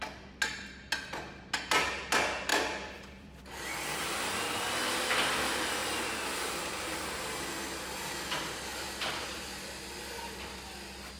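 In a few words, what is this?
pipe threader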